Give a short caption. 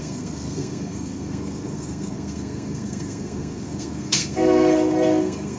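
Train running with a steady low rumble, heard from inside the carriage.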